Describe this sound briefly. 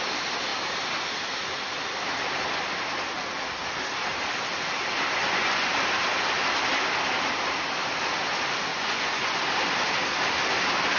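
Heavy rain pouring in a thunderstorm downpour, a dense steady hiss that swells and eases with gusts of wind.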